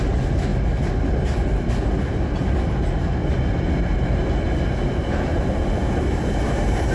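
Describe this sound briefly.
Container wagons of a freight train rolling past.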